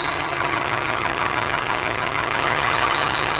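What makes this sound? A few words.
tractor engine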